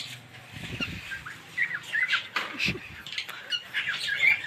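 Many caged parakeets chirping and squawking, short sharp calls overlapping one another, with two dull low thumps about one and three seconds in.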